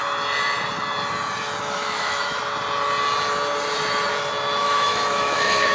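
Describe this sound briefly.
Align T-Rex 700 radio-controlled helicopter flying aerobatics: the tone of its motor and rotor keeps rising and falling in pitch as it manoeuvres.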